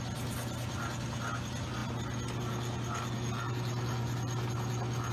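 Metal lathe running while turning down the hub of a small toy-train drive wheel: a steady motor hum with faint scattered ticks, and a second faint steady tone joining about two seconds in.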